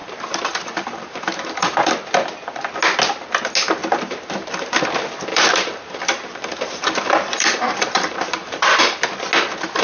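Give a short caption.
Plastic case parts of an HP G71 laptop being pried and unclipped by hand.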